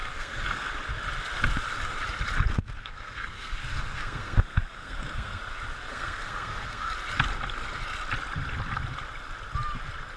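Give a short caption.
Muffled rushing and sloshing of river water right against the camera, with uneven low thumps throughout.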